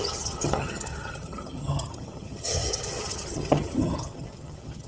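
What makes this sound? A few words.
frying oil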